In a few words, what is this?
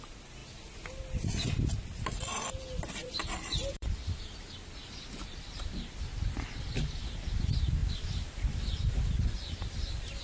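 cow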